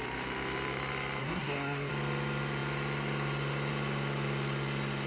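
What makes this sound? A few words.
vacuum cleaner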